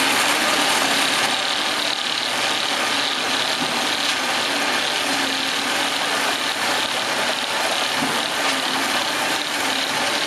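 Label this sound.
vibrating screed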